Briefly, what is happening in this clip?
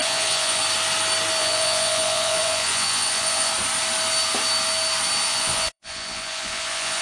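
Electric air pump running steadily while it inflates the rear chamber of a PVC inflatable boat.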